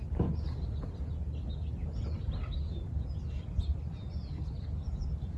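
Outdoor ambience: birds chirping faintly over a steady low rumble, with a soft knock about half a second in.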